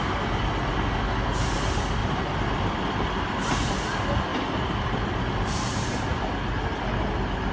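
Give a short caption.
Diesel multiple-unit trains running at a station platform, a steady low engine rumble.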